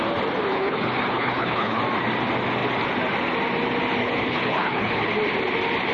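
Steady rushing splash of a swimming pool's bubbler fountain jets spouting water, with faint children's voices behind it.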